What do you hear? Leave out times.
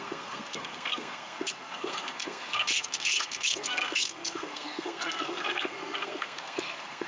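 A bamboo pole being handled and worked by hand: scattered clicks and knocks.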